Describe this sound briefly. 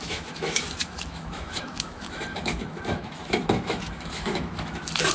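Hands working at a cut-open sheet-metal truck B pillar, making light, irregular scrapes, taps and clicks.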